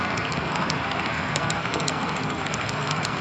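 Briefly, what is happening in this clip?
Model railroad freight cars rolling past on the track: a steady rolling rumble of small metal wheels, with scattered light clicks.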